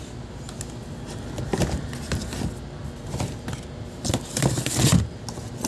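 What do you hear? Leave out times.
Plastic oil and brake-fluid bottles handled and knocked against one another.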